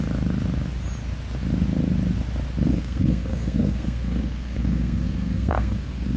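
Long-haired calico cat purring faintly while being stroked, in rhythmic low pulses that swell and pause with its breathing. A brief soft click comes near the end.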